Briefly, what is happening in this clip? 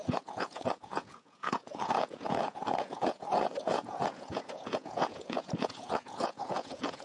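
Chewing a mouthful of wet red slate: dense wet crunching and clicking mouth sounds, broken by a few brief pauses.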